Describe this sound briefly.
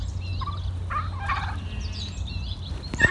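Farm fowl calling.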